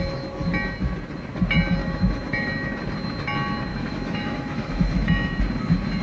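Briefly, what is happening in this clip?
Sierra Railway No. 3, a 4-6-0 steam locomotive, working past with its passenger train: a steady low rumble of the engine and cars.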